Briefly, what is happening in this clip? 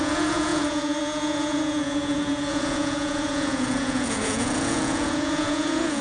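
Mini FPV quadcopter's brushless motors and propellers whining steadily, picked up by the onboard camera, the pitch rising and falling with the throttle.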